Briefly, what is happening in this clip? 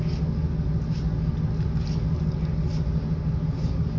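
Metal kitchen tongs handling soaked, softened dried chiles in their soaking water, making faint light clicks and wet squishes over a steady low hum.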